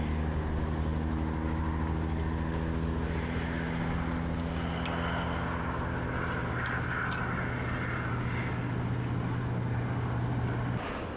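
A steady low engine drone with a clear pitch, stopping abruptly near the end.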